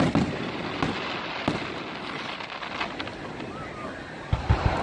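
Aerial fireworks shells bursting with sharp bangs, four of them in the first two seconds. Near the end comes a quick run of three or four deeper thumps.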